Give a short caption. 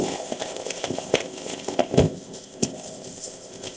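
Hands crushing reformed gym chalk blocks.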